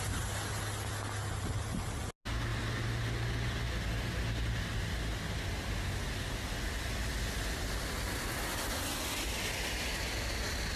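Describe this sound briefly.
Rain hissing steadily over a low hum of traffic.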